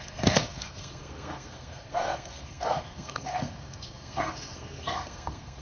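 Great Dane moving about on grass: a thump under half a second in, then a string of soft footfall thuds about every two-thirds of a second as it trots.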